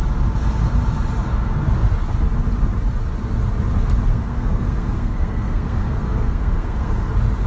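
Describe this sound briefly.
Road noise inside a moving car's cabin on a wet highway: a steady low rumble of tyres and engine.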